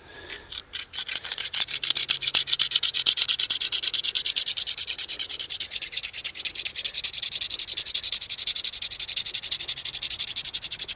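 Hand drill friction fire: a cattail spindle spun back and forth between the palms, its tip rubbing in the notched socket of a cottonwood-root hearth board. It gives a fast, even rhythm of rasping strokes that starts about half a second in.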